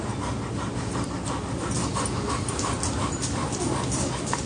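Young puppies and dogs in a litter: soft, even, rhythmic breathing sounds about three a second, with faint high clicks.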